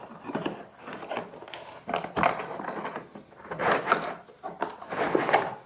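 Cardboard box being opened by hand: tape peeled off the end flap, the flap pulled open and a plastic spray gun slid out. Cardboard and plastic rub and scrape in several irregular bursts.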